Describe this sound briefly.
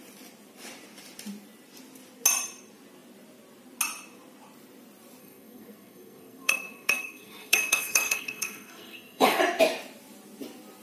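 Metal spoon clinking and scraping against a plastic mixing bowl and a drinking glass while stirring: a few single clinks.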